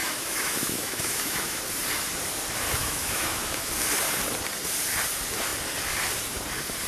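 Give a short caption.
Skis sliding and scraping over packed snow while being towed up a surface-lift track.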